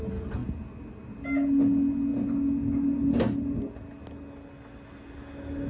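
Shonan Monorail 5600-series suspended monorail car departing a station, heard from the cab. A steady low tone sounds for about two seconds and ends in a sharp knock. The car then pulls away with a fainter steady hum and rumble.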